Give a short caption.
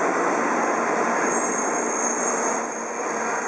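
N700A Shinkansen bullet train departing.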